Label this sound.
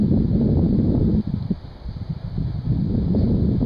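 wind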